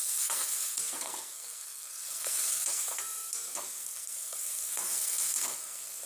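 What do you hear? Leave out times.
Mashed brinjal frying in oil in a metal kadai, sizzling in waves as it is stirred, with a slotted steel spatula scraping and clicking against the pan many times.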